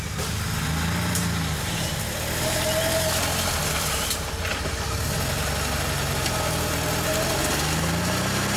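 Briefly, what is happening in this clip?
Off-road vehicle's engine revving up and falling back several times as it works its wheels through deep mud.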